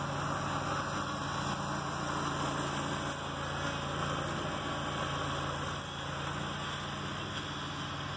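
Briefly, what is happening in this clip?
Scag Turf Tiger zero-turn mower with a 22-horsepower liquid-cooled Kawasaki engine running steadily while mowing.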